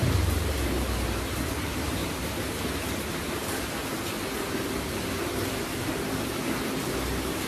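A steady, even rushing hiss with no distinct events in it.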